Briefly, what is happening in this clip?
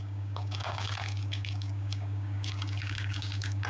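Clear plastic packaging bags crinkling and rustling as they are handled, in irregular clusters of crackle, over a steady low hum.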